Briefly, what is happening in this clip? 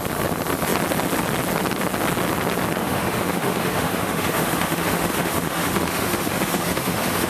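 Multirotor drone's electric motors and propellers humming steadily at a constant pitch, picked up by the drone's own on-board camera, with some wind noise on the microphone.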